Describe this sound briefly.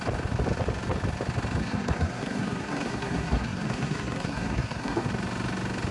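Fishing boat's engine running steadily at a constant low pitch while the net is hauled, with occasional faint knocks from the net gear.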